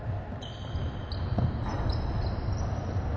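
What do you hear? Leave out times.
Basketball game on a hardwood court.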